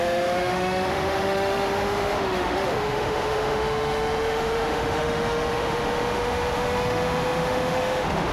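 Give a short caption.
Formula 1600 single-seater's engine at full throttle, very loud, climbing steadily in pitch through the gears.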